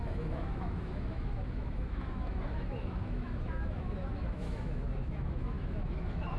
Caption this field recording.
Traffic Noise, Walking in the street, Children frolic sound, Binaural recordings, Sony PCM D50 + Soundman OKM II